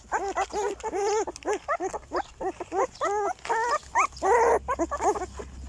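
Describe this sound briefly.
A litter of young shepherd puppies whimpering and squealing: many short, high cries that rise and fall, overlapping almost without a break.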